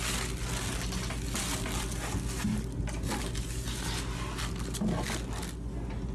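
Crinkly tissue paper rustling as it is smoothed and shifted by hand, with two soft thumps, one after about two and a half seconds and one about five seconds in.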